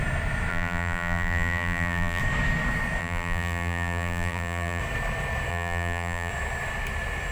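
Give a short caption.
Electric motor of an RC construction truck whining steadily over a low rumble.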